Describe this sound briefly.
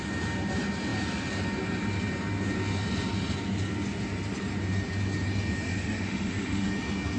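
Freight train led by a Union Pacific AC6000 diesel locomotive rolling past at slow restricted speed into the yard. The locomotive's steady low drone runs under a steady high wheel squeal, with a few sharp clicks of wheels over rail joints.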